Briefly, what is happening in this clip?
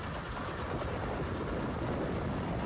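Loud, steady rush of wind on the microphone and engine rumble aboard a moving river motor launch.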